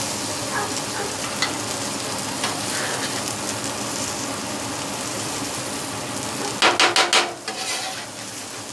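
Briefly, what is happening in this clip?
Calamari and shrimp frying on a hot griddle top: a steady sizzle.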